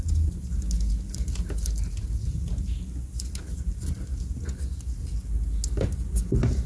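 Hands working on car wiring: small scattered clicks and taps of wires and electrical tape being handled, with two louder knocks near the end, over a steady low hum.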